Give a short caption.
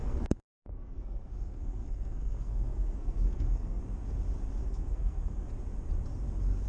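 Car driving on the road: a steady low rumble of engine and road noise.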